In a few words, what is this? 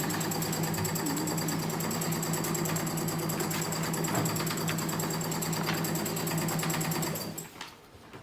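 sewing machine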